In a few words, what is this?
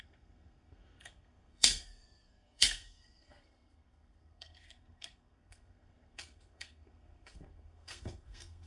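hand tools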